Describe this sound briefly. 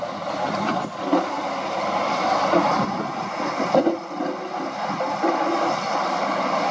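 Heavy diesel earthmoving machinery working: a crawler bulldozer and dump trucks running under load, with irregular knocks and clatter.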